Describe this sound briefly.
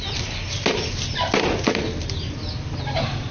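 Chickens clucking with birds chirping throughout, over the rustle of a plastic cage tray being handled.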